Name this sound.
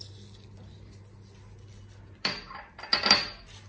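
glass bowl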